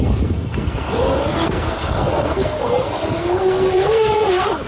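Brushless electric motor and propeller of a 1st Racing FTO10 RC racing boat (upgraded Leopard 2000 KV motor on 3S) whining at speed. The pitch wanders up and down with the throttle, climbs sharply and cuts off near the end. Wind on the microphone is heard in the first second.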